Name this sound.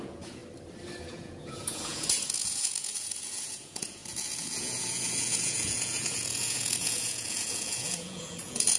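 welder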